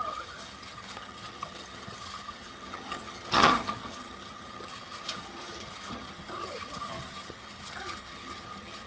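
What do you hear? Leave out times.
Children's voices, mostly faint shouts and calls.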